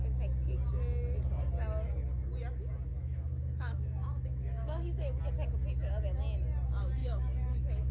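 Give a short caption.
Steady low drone of a passenger vehicle's motor heard from inside the cabin, with people talking over it throughout.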